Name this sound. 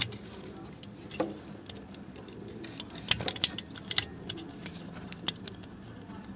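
relay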